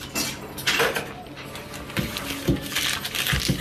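Paper wrapper of a block of butter rustling as it is handled and opened, with a few soft knocks on the kitchen counter in the second half.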